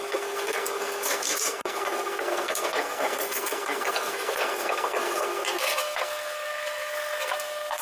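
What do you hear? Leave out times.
Wooden slats knocking, clacking and sliding against each other and against a wooden workbench as they are handled and fitted together: many sharp knocks over a steady background hum.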